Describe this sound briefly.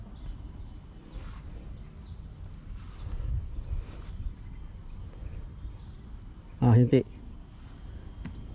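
Insects droning steadily at a high pitch.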